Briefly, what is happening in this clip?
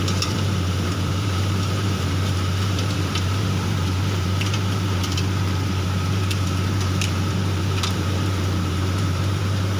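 Borewell drilling rig running steadily, its engine and compressor giving a deep, even drone while water and cuttings are blown out of the bore.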